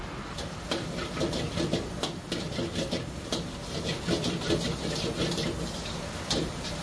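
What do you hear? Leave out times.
Metal ladle scraping and clanking against a wok as fried rice is stir-fried, a rapid clatter of strikes over a steady gas-burner rumble and sizzle.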